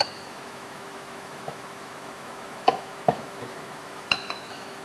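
A spoon clinking and tapping against a glass bowl about six times as soaked dates are scraped out into a blender jar. The taps are light and spread out, the loudest a pair near the middle, some with a short glassy ring.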